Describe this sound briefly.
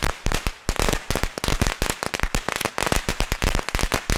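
A long firecracker chain going off.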